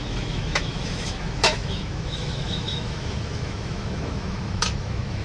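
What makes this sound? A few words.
street traffic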